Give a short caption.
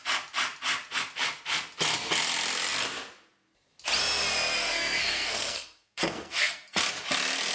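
Cordless drill driving long 3-inch wood screws through a wooden ledger into wall studs: quick start-stop squeezes of the trigger.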